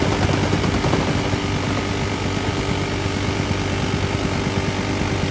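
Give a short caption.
Many machine guns firing at once along a range line: a continuous, dense stream of overlapping full-auto bursts and single shots.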